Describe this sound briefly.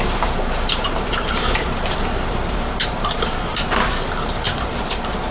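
Eating french fries: irregular sharp clicks and crunches of chewing, mixed with crackling of the paper wrapper around the fries, over a faint steady hum.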